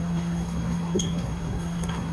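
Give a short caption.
Marker pen writing on a whiteboard: faint scratchy taps of the strokes.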